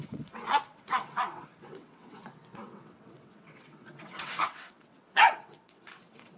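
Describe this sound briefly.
Dogs play-barking and yapping while they tussle over a toy.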